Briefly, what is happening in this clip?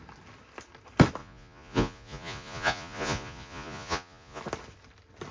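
Packing material crinkling and rustling as it is handled and pulled away during unboxing, with scattered small clicks and knocks.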